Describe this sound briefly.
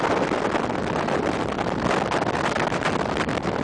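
Motorboat running at speed over choppy sea: a steady loud rush of engine, water and wind on the microphone.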